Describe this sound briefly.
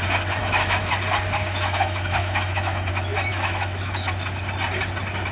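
Bulldozer's diesel engine running steadily at work, with a low hum and a high whine over it.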